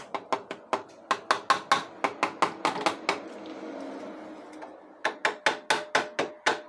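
Quick light taps from the handle of a screwdriver on the ZF6HP28 transmission's valve body and mechatronic plate, about five a second, seating the solenoid connections down onto their tight pins. The taps run in two spells with a pause of about two seconds between them.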